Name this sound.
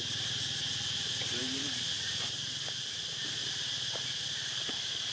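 insects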